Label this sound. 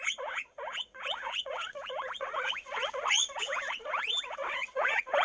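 guinea pig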